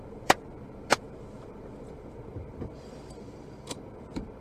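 Car turn-signal indicator clicking inside the cabin at a steady pace of a little under two clicks a second, stopping about a second in; two fainter ticks follow near the end over a low steady cabin hum.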